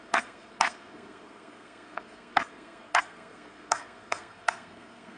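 Chalk writing on a chalkboard: about eight sharp, irregularly spaced taps as the chalk strikes the board while an equation is written out.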